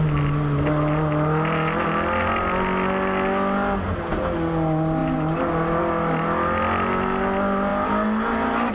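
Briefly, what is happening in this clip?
BMW M3 E30 Group A rally car's four-cylinder engine at full effort, heard from inside the cabin, its revs climbing and falling over and over.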